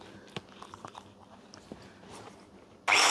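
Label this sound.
angle grinder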